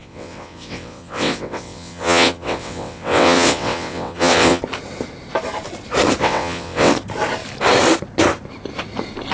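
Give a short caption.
Close-miked eating of black bean sauce noodles: wet chewing and lip smacks throughout.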